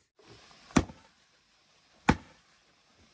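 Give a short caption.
A heavy wooden hand rammer pounding a dirt floor, tamping the loose soil down hard.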